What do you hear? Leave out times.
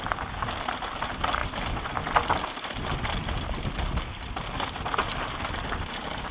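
Wind buffeting a helmet-mounted microphone on a mountain bike descending a gravel track, with irregular crunching and rattling from the tyres and bike over loose stones.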